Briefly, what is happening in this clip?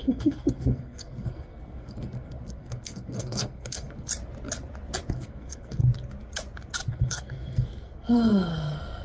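Newborn puppy sucking and mouthing on fingers, making irregular wet smacking clicks.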